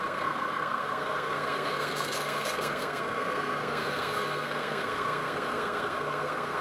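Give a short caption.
Metal lathe running at a steady speed with a constant high whine, spinning a steam locomotive throttle valve while the tool is brought in to touch off on the valve face.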